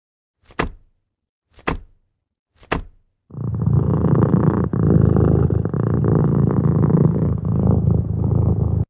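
Three short clicks about a second apart, then a domestic cat purring steadily for about five and a half seconds before it cuts off.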